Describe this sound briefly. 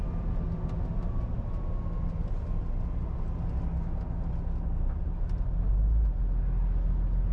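MAN TGX 18.440 truck driving: a steady low diesel engine drone with road noise.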